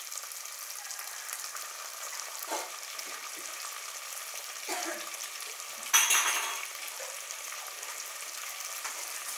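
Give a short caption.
Shallots, green chillies and freshly added tomatoes sizzling in oil in an aluminium pressure cooker while a ladle stirs them, scraping and clacking against the pot.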